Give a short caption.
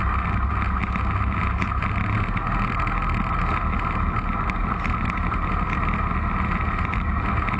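ATV (four-wheeler) engine running steadily under way, with small changes in its low drone as the throttle varies.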